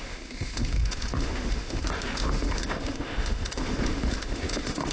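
Giant Reign downhill mountain bike rattling over a rough, rocky trail: many sharp knocks from the tyres striking rocks and the frame and chain shaking, over a steady low rumble.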